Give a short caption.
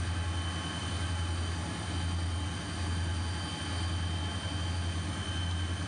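Diesel-electric road-switcher locomotive running close by.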